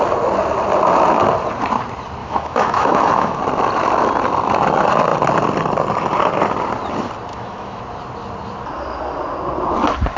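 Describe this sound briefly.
Skateboard wheels rolling over pavement.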